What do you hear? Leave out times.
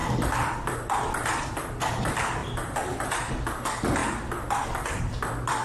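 Table tennis rally.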